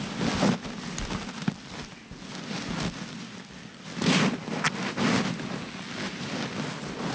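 A small congregation applauding, a steady patter of clapping with a few louder knocks along the way.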